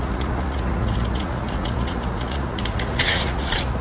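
Small pointed scissors snipping through patterned scrapbook paper in quick short cuts: faint at first, then a denser, louder run of snips near the end.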